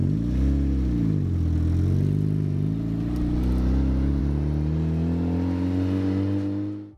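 Turbocharged NA Mazda Miata's four-cylinder engine revving up and back down once, then pulling away with its pitch climbing steadily as the car accelerates. The sound cuts off suddenly near the end.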